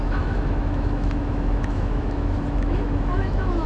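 Steady outdoor background rumble and hiss with a constant low hum tone, and faint brief voices about half a second in and near the end.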